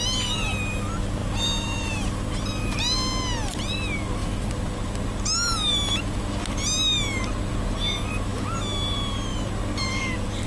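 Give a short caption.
One-month-old kittens mewing: many short, high-pitched calls that rise and fall, coming in quick clusters and sometimes overlapping.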